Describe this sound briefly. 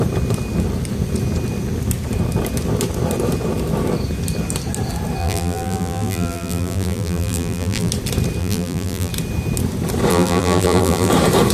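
Wood fire burning in a fireplace.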